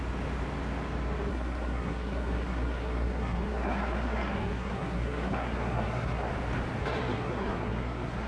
Ln., Yuanshan Rd., Zhonghe Dist. - Construction Sound
Building site, Construction Sound
Sony Hi-MD MZ-RH1 +Sony ECM-MS907
16 February, 17:59